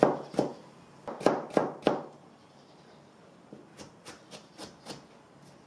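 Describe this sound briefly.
Chef's knife slicing cucumber into thin strips on a plastic cutting board.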